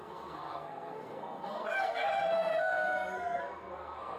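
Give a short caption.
Chickens calling.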